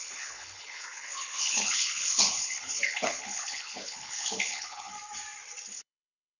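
Garlic and spices sizzling in hot oil in a metal kadai, with a metal spatula clicking and scraping against the pan several times as they are stirred.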